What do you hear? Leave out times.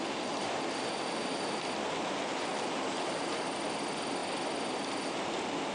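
Heavy thunderstorm rain beating steadily on a bus's roof and windows, heard from inside the cabin, with a faint high whine that comes and goes.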